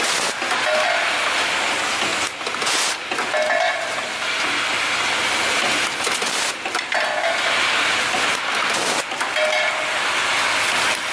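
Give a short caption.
Automated faucet assembly machine running.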